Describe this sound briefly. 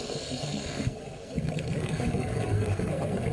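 Scuba diver breathing underwater through a regulator.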